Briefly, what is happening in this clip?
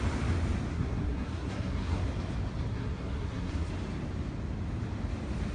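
Canadian Pacific double-stack container freight train rolling past, with a steady rumble of wheels on rails.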